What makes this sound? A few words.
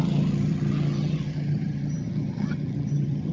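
vehicle engine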